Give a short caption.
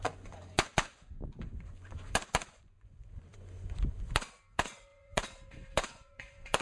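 Handgun shots fired in rapid strings, a pair or a few at a time.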